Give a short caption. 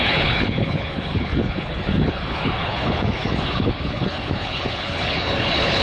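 Emirates Boeing 777's twin jet engines on final approach and landing.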